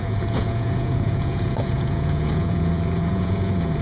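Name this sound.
outdoor ambience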